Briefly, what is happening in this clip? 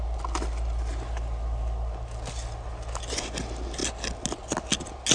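A small hand digging tool scraping and scooping gritty soil, with repeated quick scrapes and crunches.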